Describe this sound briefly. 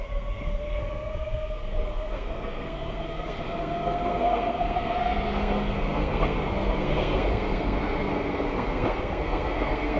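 Øresundståg electric multiple unit running into the station and past at close range, growing louder as it draws alongside.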